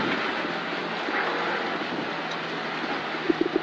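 Rally Mini Cooper's engine and road and tyre noise heard from inside the stripped cabin, running at steady, easing revs as the car rolls through the stage finish.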